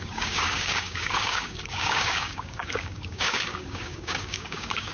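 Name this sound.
footsteps in mud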